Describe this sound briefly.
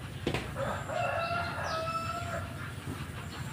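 Chickens clucking in short repeated calls.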